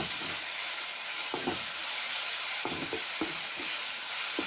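Green chillies, tomato and leafy greens frying in oil in an aluminium kadai: a steady sizzle, with the spatula scraping and tapping against the pan about once a second as it stirs, most sharply just after the start.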